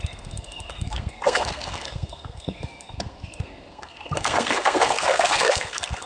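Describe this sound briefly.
A hooked smallmouth bass splashing at the surface beside the boat: several separate splashes.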